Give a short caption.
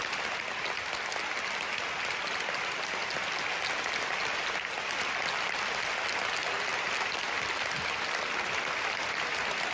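A large audience applauding steadily.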